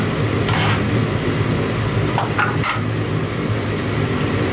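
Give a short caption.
Vegetables sizzling as they fry in a large pot, with a wooden spoon stirring and scattered clinks and knocks against the pot and a bowl. A steady low hum runs underneath.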